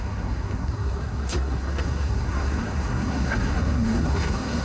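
A sharp click of a dashboard switch being flipped in a 1982 Jeep Cherokee Laredo's cab, about one and a half seconds in, over a steady low rumble. Later come a couple of faint ticks and a low steady hum.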